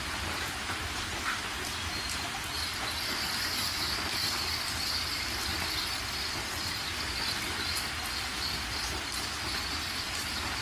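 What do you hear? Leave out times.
Fast-flowing floodwater rushing and churning over rocks: a steady rushing noise with a deep rumble underneath.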